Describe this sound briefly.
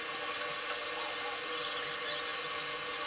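Battered chicken mince balls deep-frying in hot oil: a steady sizzle with a few small pops and crackles.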